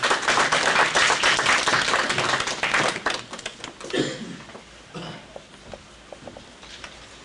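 Audience applauding, a dense patter of many hands for about three seconds that then thins out and fades.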